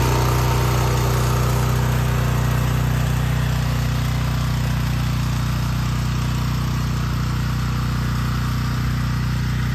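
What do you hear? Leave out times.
Petrol engine of a walk-behind brush mower running steadily under load while it cuts grass and brush.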